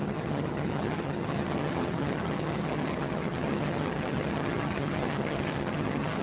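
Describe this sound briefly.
BMW R nineT's air/oil-cooled boxer twin running at road speed under a steady rush of riding wind on the microphone, the engine note shifting in pitch now and then through the bends.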